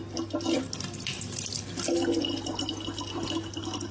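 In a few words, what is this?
water tap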